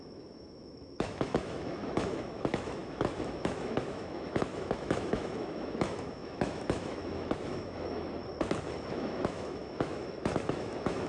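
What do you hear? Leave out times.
Fireworks display.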